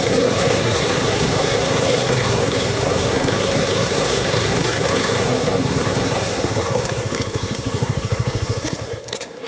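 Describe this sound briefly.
ATV (quad) engine running steadily while the machine is ridden along.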